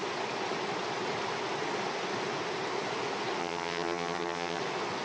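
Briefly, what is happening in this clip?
A small creek rushing steadily over rocks and shallow riffles.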